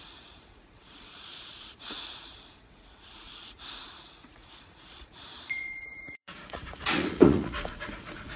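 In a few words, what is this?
breathing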